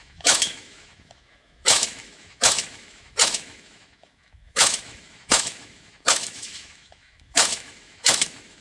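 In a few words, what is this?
rifle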